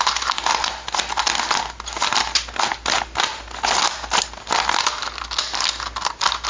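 YuXin Big Cube, a plastic 3x3 speedcube, being turned by hand: a fast, irregular run of clicks and scraping as the layers grind past each other. The turning is very sandy, typical of a new cube on its first turns.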